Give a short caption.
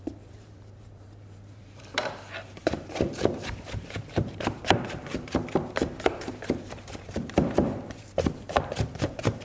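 Hands working a rested bread dough loose inside a plastic dough tub and turning it out onto a wooden bench.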